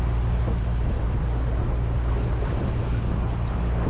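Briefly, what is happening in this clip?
40 hp Yamaha outboard motor running steadily as the small boat cruises, a low even hum under wind rushing over the microphone and water churning past the hull.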